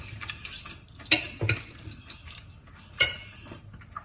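Metal fork and knife clinking and scraping against a plate while cutting a crumbed fried oyster: a handful of short, sharp clicks, the loudest about three seconds in.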